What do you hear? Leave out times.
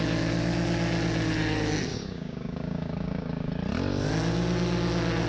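STIHL FS 131 R string trimmer's 4-MIX engine running at high throttle while the line cuts grass along a sidewalk edge.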